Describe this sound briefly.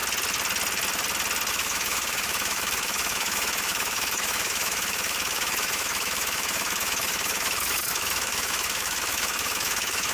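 Tractor engine running steadily.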